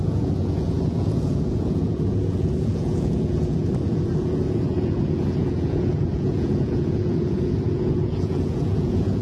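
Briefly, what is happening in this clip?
An engine idling steadily at an even pitch, with no revving.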